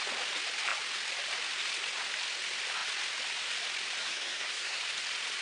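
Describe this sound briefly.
Small waterfall pouring onto rocks into a pool: a steady rushing hiss, with occasional light splashing of water.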